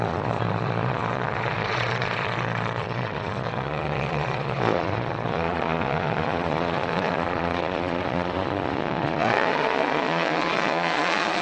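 Two drag-racing cars' engines run steadily at the start line, then rev up and launch about nine seconds in, their pitch rising as they pull away.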